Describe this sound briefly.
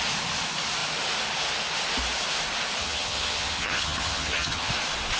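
Fire hose spraying a hard stream of water, a steady rushing hiss.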